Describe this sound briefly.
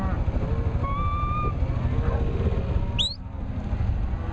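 Hereford cows and calves mooing and bawling at many points over a steady low engine rumble.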